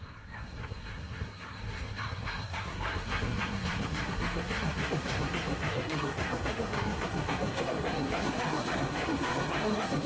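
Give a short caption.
Steam train passing at close range: C17 974, a 4-8-0 steam locomotive, and its wooden carriages.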